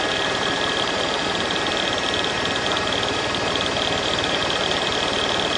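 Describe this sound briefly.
Steady engine noise: a constant hiss with a high, even whine, unchanging throughout.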